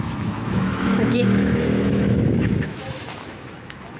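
A motor vehicle's engine going by close by, swelling about a second in and dropping away near three seconds.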